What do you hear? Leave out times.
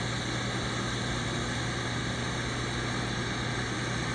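TIG (GTAW) arc burning on stainless steel pipe during tack welding: a steady hiss with a low hum underneath.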